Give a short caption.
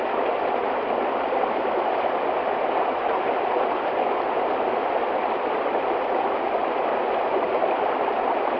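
Shallow rocky stream flowing over stones and small cascades: a steady rushing babble of water.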